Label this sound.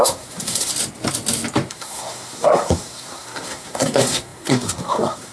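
dog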